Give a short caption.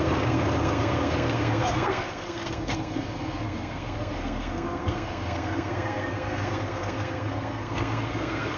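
Valtra Versu T213 tractor's six-cylinder diesel running steadily under load, pulling a five-furrow reversible plough.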